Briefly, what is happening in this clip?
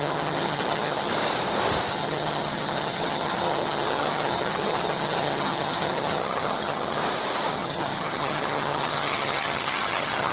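Heavy thunderstorm rain pouring down, a dense steady hiss with a low rumble underneath from the storm gusts.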